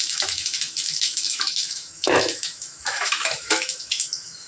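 Cumin seeds and whole spices crackling and sizzling in hot oil in a steel kadai, the tempering stage of the curry, with one louder burst about two seconds in. The crackle thins out and dies down toward the end.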